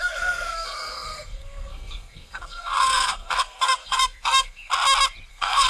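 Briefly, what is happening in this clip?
Free-range chickens: hens clucking and a rooster crowing. Small birds chirp in the background, with runs of low, quick repeated calls.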